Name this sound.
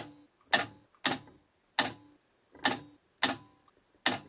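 spot welder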